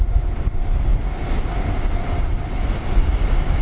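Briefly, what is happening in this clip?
Electric freight train passing through the station: a low rumble first.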